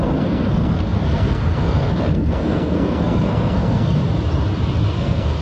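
Airbus A330-200 jet airliner on its takeoff roll, its twin engines at takeoff thrust giving a loud, steady, deep rumble.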